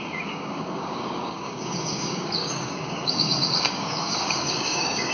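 Small birds chirping and singing in short, high calls over a steady background hiss, with one faint click about three and a half seconds in.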